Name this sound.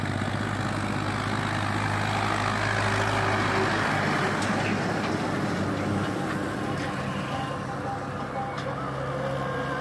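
tractor engine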